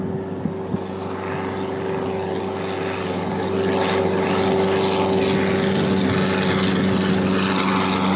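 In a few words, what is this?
airplane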